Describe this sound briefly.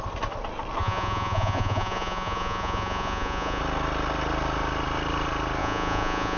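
Royal Enfield Himalayan's single-cylinder engine running steadily under way as the bike climbs a hill road, heard from the rider's camera on the bike.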